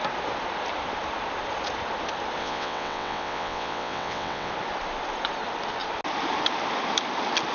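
Steady rush of a flowing river, with scattered light clicks on top.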